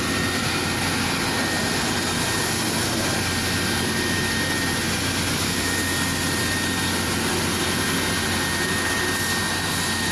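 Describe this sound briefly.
Five-axis CNC router running through a motion cycle: a steady loud machine whir with a high whine, the whine dropping out and returning as the gantry and tilting spindle head move.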